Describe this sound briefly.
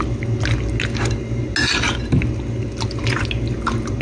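Metal spoon mixing raw chicken pieces in marinade in a glass bowl: irregular clinks and knocks of the spoon against the glass, over a steady low hum.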